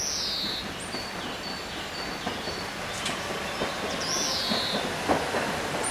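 Tatra KT8D5 articulated tram running in towards the stop, its wheels rumbling and clicking over the rail joints, growing louder as it nears.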